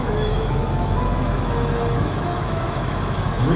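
Steady low rumble of road and engine noise heard from inside a car driving slowly through town traffic. A faint voice rises near the end.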